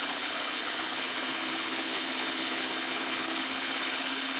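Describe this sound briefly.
The VAZ-2110's eight-valve carburettor four-cylinder is cranked on the starter in three attempts.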